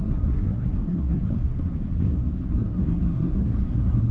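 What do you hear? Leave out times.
Wind rushing over the microphone of a moving rider, a steady low rumble with a faint constant whine above it and a few light clicks.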